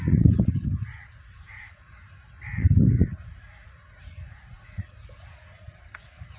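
Crows cawing repeatedly among the trees. Two loud, low rumbles on the microphone break in, one lasting about a second and a half near the start and a shorter one about two and a half seconds in.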